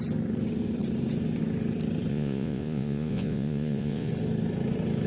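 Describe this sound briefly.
A boat engine idling steadily under the scene.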